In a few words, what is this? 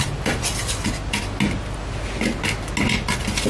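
spatula stirring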